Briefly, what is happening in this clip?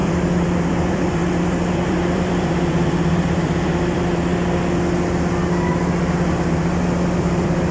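Steady, even machine hum with a constant droning tone from a passenger train standing idle at the platform.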